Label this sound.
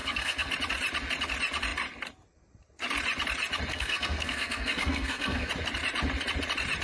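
motorcycle starter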